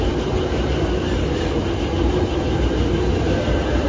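Power sander running steadily, sanding body filler on a car fender: a continuous whirring hum with a slight waver in pitch.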